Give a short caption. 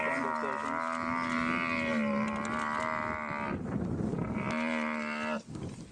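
African buffalo bellowing in distress while lions bring it down: four long, drawn-out bawls, the last one wavering, with scuffling between them.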